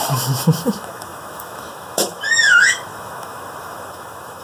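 A white cockatoo eating sweet potato makes a sharp click with its beak about two seconds in, then gives a short squeaky call that rises and falls. A few low grumbling sounds come near the start.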